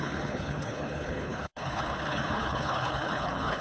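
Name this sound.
tractor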